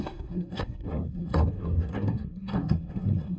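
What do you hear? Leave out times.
Open-end wrench working a valve fitting loose on a hydraulic valve block: an irregular scatter of small metal clicks and scrapes as the wrench is set on and turned, over a steady low hum.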